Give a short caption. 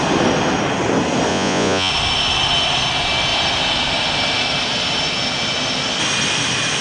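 F/A-18 Hornet twin General Electric F404 turbofans running on the ground: a steady high-pitched turbine whine over a rushing roar, changing abruptly several times.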